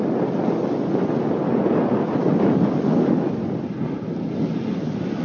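Wind buffeting the microphone over waves washing on a rocky shore, with the low rumble of a jet airliner's engines on its landing approach mixed in. The rumble swells a little about halfway through.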